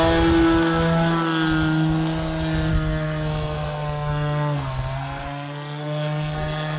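Radio-controlled model airplane's motor and propeller buzzing as it flies by. The pitch drops sharply as it passes, once near the start and again about four and a half seconds in.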